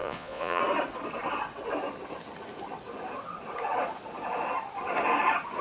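Guinea pig teeth chattering, a grinding clatter of the teeth in uneven bursts: a dominance signal used to establish hierarchy between guinea pigs.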